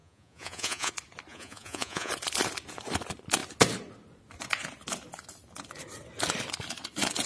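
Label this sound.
plastic bag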